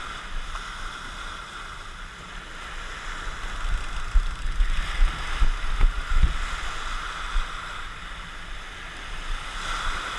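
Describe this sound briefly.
Small surf washing up the beach, with wind buffeting the microphone.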